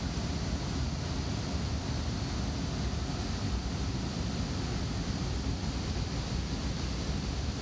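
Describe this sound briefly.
Fans of running rack servers and data-centre cooling: a steady, very loud rushing hiss with a low hum underneath.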